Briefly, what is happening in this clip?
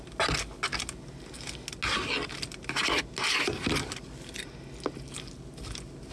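Plastic fork stirring and scraping through microwave poutine fries in a plastic tray.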